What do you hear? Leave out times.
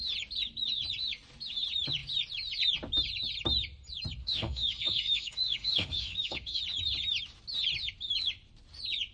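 A box full of young domestic chicks peeping without pause, many short high calls overlapping, with soft low knocks underneath.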